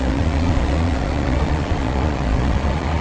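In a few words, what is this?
truck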